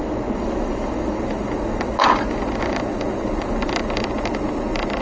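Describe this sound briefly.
Steady engine and road rumble of a car driving slowly along a rough forest road, heard from inside the cabin.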